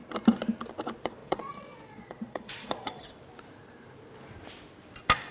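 Kitchen utensils clicking and scraping against a pot as the last of the cream is scraped together. A brief squeak comes about one and a half seconds in, and a sharp clink comes near the end.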